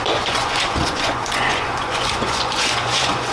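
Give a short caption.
Wooden knocks and clatter from a dolly and a large maple burl being handled.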